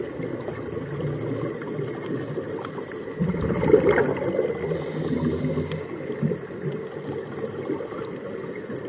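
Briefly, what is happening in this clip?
A scuba diver breathing through a regulator underwater.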